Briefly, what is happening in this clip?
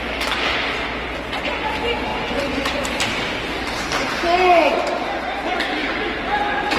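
Ice hockey game in an indoor rink: scattered voices of players and spectators calling out, over sharp clacks of sticks and puck and thuds against the boards.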